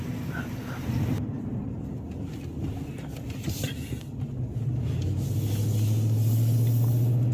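Pickup truck's engine and road noise heard from inside the cab while driving: a steady low drone that grows louder and more even about five seconds in.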